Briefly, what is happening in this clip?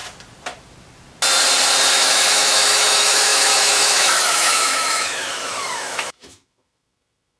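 A few light knocks as a guide rail is set on plywood.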